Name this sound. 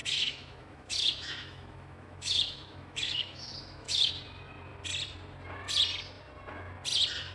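sparrow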